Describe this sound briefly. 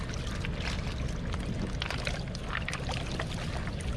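Steady low rumble of a boat engine on the river, with stones clacking and water splashing as rocks are lifted and turned over in the shallows.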